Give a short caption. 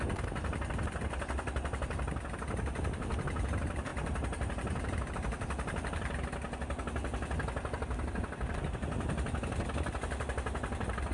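A fishing boat's engine running steadily under way, a rapid, even pulsing with a deep rumble beneath, mixed with the rush of water and waves breaking against the hull in rough seas.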